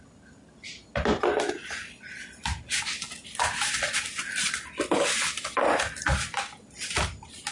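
Hands kneading noodle dough in a plastic mixing bowl: irregular squishing and scraping, with knocks of the bowl, starting about a second in.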